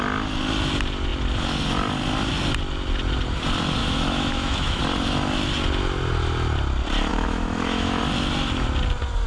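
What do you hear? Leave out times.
Motorcycle engine under way, revving up and dropping back over and over, its pitch climbing and falling repeatedly, with two brief breaks in the sound.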